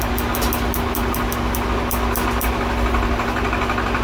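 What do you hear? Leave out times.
Steady mechanical hum with a constant low tone.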